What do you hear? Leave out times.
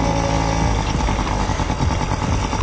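Small children's dirt bike engine running at a low, steady speed as the bike rolls slowly along a dirt track.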